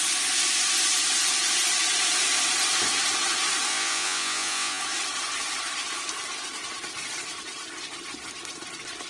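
Blended chile purée for mole poblano sizzling and spattering as it hits hot oil in a large stainless-steel pot and is stirred with a wooden spoon: the frying step that seasons the sauce. A loud hiss that slowly dies down over the seconds.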